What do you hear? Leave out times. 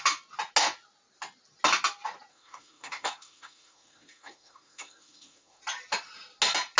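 Hand hammer striking metal, beating a bent seed-planter nozzle part straight.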